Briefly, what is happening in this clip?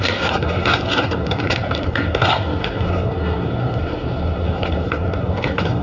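A spatula clinks and scrapes against a frying pan in short clusters of sharp knocks, with quiet gaps between them, over a steady low background hum.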